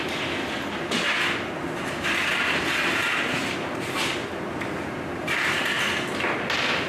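Scattered soft scrapes and rustles of hands at work on a table: knives spreading frosting on plates and plastic packets being handled, a few short noises spread over several seconds.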